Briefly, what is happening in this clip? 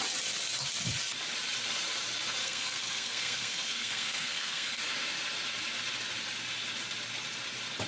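Soaked rice cake slices sizzling in hot oil in a wok, with a few knocks of a metal ladle against the pan as they are stirred.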